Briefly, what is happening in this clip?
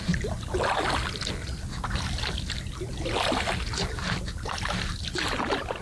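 Canoe paddle strokes in river water.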